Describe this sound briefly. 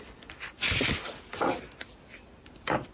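Paper being handled on a tabletop: a few brief rustles as a drawing tile and a scrap sheet are slid and moved.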